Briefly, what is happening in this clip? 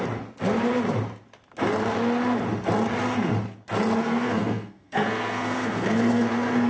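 Stick blender pulsed in a pot of thick lentil soup, its motor pitch rising as it spins up at each start.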